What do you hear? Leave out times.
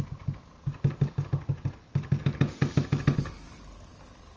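Clear acrylic stamp block tapped again and again on an ink pad to ink the rubber stamp.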